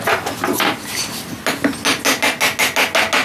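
A series of sharp taps: a few scattered ones at first, then an even, quick run of about five a second over the last two seconds.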